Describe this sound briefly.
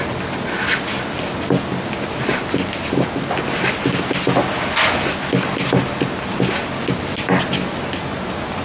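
Wooden knitting needles clicking and tapping irregularly against each other as stitches are knitted in wool, with soft rubbing of the yarn; a few sharper clicks stand out.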